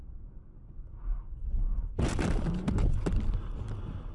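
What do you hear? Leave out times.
Dashcam recording from inside a moving car: steady low road and engine rumble.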